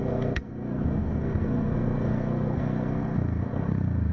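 Motorcycle engine idling steadily, with one short click about half a second in.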